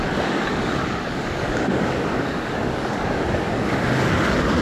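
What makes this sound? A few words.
ocean waves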